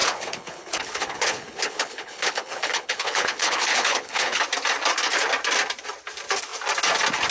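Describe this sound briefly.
Close handling noise in snow: crunching, scraping and rustling as a man kneels and moves a long wooden pole over snowy ground.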